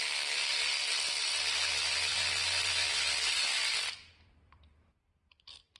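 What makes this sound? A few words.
electric ratchet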